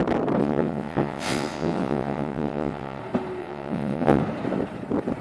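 Diesel engine of a wheel loader working under load while manure is tipped from its bucket into a spreader trailer, with several knocks and clanks and a short hiss about one and a half seconds in.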